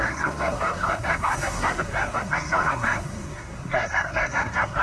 Speech > Solo speech
Man sell clam and crab say 'Sò lông, sò lông, ký bự 30 ngàn một ký, sò lông đây. Ghẹ xanh, ghẹ xanh, sống, con 20 ngàn, 20 ngàn một con, ghẹ xanh đây'. 2025.12.16 16:54